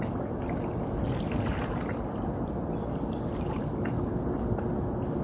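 Steady outdoor rush of wind and river water, with a faint steady hum and a few light clicks.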